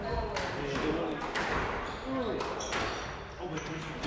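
Squash ball being struck with rackets and smacking off the court walls during a rally: sharp cracks about a second apart, echoing in the hall, over background chatter.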